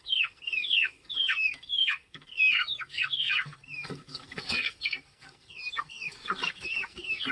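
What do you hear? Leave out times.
A flock of chickens peeping and chattering nonstop: many short, high calls that slide downward, overlapping one another, as the birds crowd the coop ramp and doorway to go in for the night.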